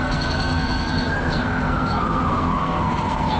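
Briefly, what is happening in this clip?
Emergency vehicle siren in a slow wail.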